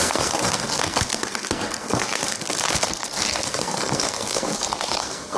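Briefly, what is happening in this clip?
Taped cardboard shipping box being torn open by hand.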